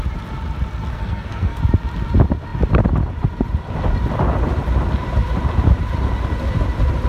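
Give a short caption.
Electric bike hub motor whining under pedal assist.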